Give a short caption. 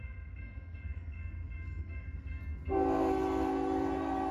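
BNSF diesel freight locomotive's multi-chime air horn blowing a long blast, a short one and a final long one, the close of the long-long-short-long grade-crossing signal, over the low rumble of the approaching locomotives.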